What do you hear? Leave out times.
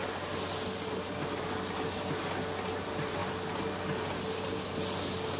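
Varnishing machine running in production: a steady whirr of its conveyor belt, rollers and blower.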